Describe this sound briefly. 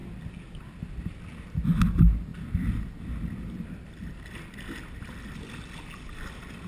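Sea kayak paddled on calm water: paddle strokes splashing and water lapping at the hull.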